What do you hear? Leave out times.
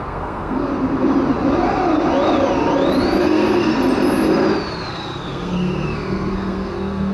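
A hand-held electric drill boring into the wooden bridge area of an acoustic guitar top.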